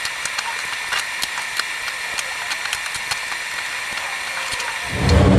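Bar clamps being taken off a glue-up and set down on a board, giving a string of light clicks and clacks. Near the end a loud, low, steady rumble comes in.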